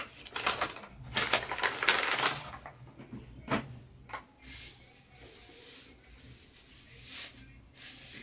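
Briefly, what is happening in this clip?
Paper bag and plastic wrapping crinkling and rustling as hands open them.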